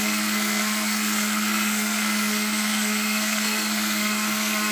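Electric mixer grinder (mixie) running at steady full speed with a loud steady motor hum, grinding cooked onion-tomato masala to a paste in its steel jar.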